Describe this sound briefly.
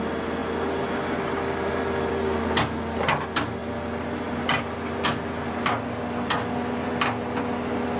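Hydraulic excavator engine running steadily, its drone shifting in pitch now and then as the hydraulics take load.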